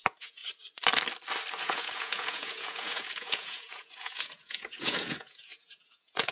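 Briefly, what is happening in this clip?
Reformed gym chalk squeezed and crumbled by bare hands into powder, giving a dense, crisp crunching. It comes in long stretches broken by several short pauses.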